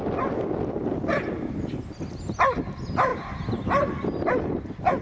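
Karelian bear dog barking at wild boar in short sharp barks, about seven of them, coming faster in the second half: baying the boar in wild boar training. A steady low background noise runs underneath.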